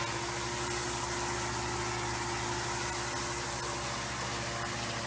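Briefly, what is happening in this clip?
Small engines running steadily: a John Deere compact tractor and a lawn mower held up on its front loader, cutting the top of a hedge, with a constant hum.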